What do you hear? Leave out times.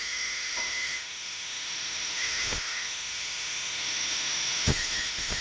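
Electric angle grinder running at full speed with a steady high whine.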